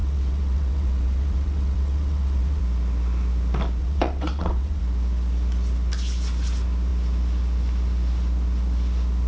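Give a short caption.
Steady low electrical hum.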